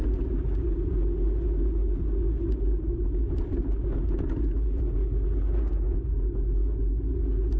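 Steady rumble of a mountain bike's tyres on a gravel track, with the vibration carried through the handlebars into a bar-mounted camera, and scattered small ticks from loose stones and rattling parts.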